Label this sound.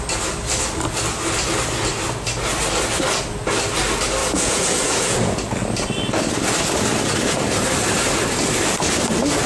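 cat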